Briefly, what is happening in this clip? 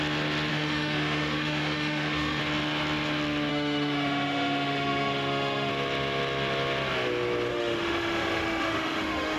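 A 1957 Kiekhaefer Mercury Mark 75 straight-six two-stroke outboard running at speed.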